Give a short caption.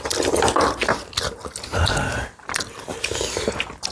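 Several people chewing and eating, with irregular clicks of chopsticks and spoons against ceramic bowls and plates.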